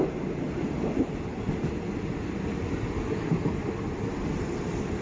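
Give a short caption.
A Thai ordinary-class passenger train running along the line, heard from inside the carriage: a steady rumble of wheels on the rails with occasional knocks.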